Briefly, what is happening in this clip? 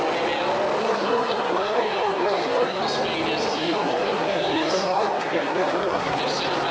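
Formula 1 cars' 1.6-litre V6 turbo-hybrid engines running around the street circuit, heard from the grandstand as a continual overlapping mix of engine notes rising and falling as cars pass and change gear, with voices underneath.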